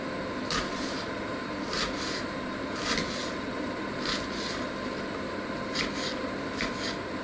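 Small kitchen knife chopping an onion on a wooden cutting board: sharp, irregular taps of the blade on the board about once a second, with softer cutting sounds between, over a steady low hum.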